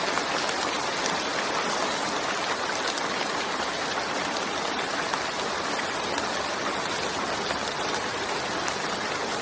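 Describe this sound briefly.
Steady rain falling: a dense, even hiss of countless drops that keeps the same strength throughout.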